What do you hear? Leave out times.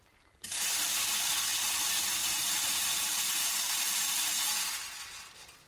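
Timed spin-cast game feeder going off.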